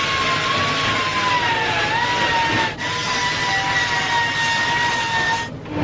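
Narrow-arm belt sander spinning up to a steady whine over a hiss, its pitch sagging a little as the belt grinds the edge of a steel body panel back to the marked line. It breaks off briefly and then stops about five seconds in, leaving a quieter background hum.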